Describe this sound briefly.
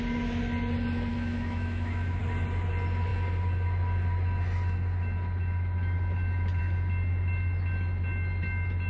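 VIA Rail passenger train pulling away through a level crossing: the diesel locomotive's low steady rumble and the coaches rolling past. The crossing signal's bell rings steadily over the top.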